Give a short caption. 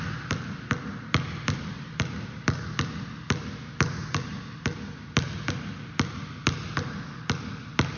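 A basketball dribbled on a gym floor in a pound-crossover drill: a hard pound dribble.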